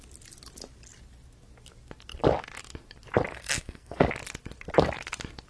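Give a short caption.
Water being drunk from a plastic bottle close to sensitive microphones.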